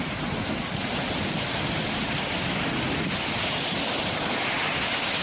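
A steady rushing noise, its hiss growing a little stronger about halfway through.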